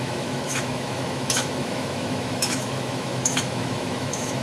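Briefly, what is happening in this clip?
Utensil clinking and scraping against a frying pan as bihon rice noodles are tossed and stirred, in sharp clicks at irregular intervals. A steady low hum runs underneath.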